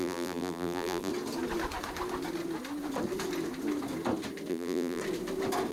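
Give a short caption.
Many domestic racing pigeons cooing together in a loft, their low coos overlapping without a break, with scattered sharp taps among them.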